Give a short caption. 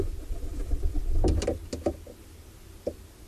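Barn owl fledgling knocking and scraping on the wooden nest box as it clambers out of the entrance and leaves.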